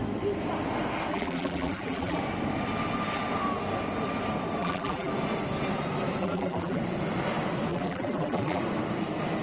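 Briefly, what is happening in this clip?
Airbus A340-600 jet airliner with four Rolls-Royce Trent 500 turbofans climbing away overhead in a banking turn. The engines make a loud, steady jet noise throughout.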